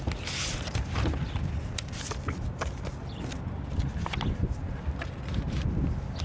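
Handling sounds as a disaster declaration is signed at a lectern: scattered sharp clicks and a brief rustle of paper and pen over a low steady background rumble.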